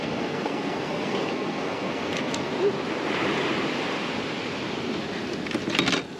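Ocean surf breaking and washing up the beach in a steady rush. A few light knocks of fishing gear being handled on a beach cart, with a louder clatter near the end.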